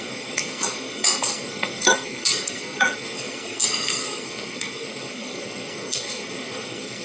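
Cutlery clinking against dishes, about a dozen light, irregular strikes and taps, the loudest one about one and a half seconds in.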